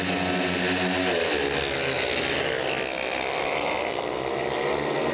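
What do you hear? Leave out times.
Several speedway motorcycles, each with a 500cc single-cylinder methanol engine, racing round a shale track. Their engines rise and fall in pitch as the riders accelerate and ease off through the bends.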